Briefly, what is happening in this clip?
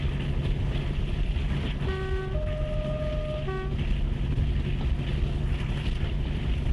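Class 42 Warship diesel-hydraulic D821's Maybach engines running under load with a steady drone, over wind and wheel noise, heard from an open carriage window of the train it is hauling.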